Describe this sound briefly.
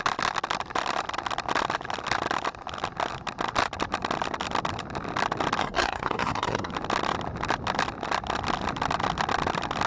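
Steady riding noise from a moving bicycle: tyres on the path and the bike and camera mount rattling, with many small clicks throughout.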